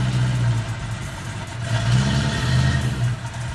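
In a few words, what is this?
car engine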